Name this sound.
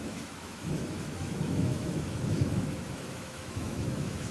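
thunderstorm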